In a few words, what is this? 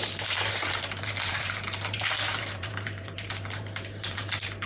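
plastic packaging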